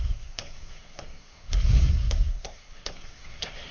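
Pen stylus ticking against a drawing tablet during handwriting: about eight light, sharp clicks, irregularly spaced. A low rumble sounds at the start and again around two seconds in.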